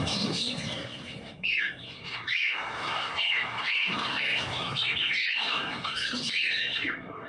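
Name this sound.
cockatiel chick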